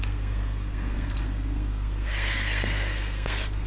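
A few faint computer keystrokes, a soft hiss for about a second, then a single sharp click near the end, likely a mouse button, all over a steady low electrical hum.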